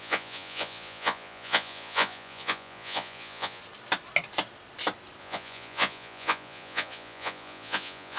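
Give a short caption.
A kitchen utensil knocking repeatedly on a hard surface.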